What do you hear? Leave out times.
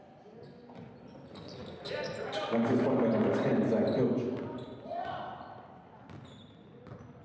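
Basketball bouncing on a hardwood gym floor with sneakers squeaking, under the voices of players and a small crowd echoing in a large hall.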